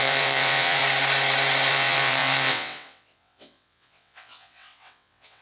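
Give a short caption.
Philips countertop blender running at full speed, grinding a spice paste of chillies, shallots, garlic and ginger with a little water.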